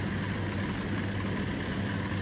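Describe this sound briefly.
Engine of a farm machine running steadily at constant speed, a loud unbroken hum with a noisy mechanical wash over it.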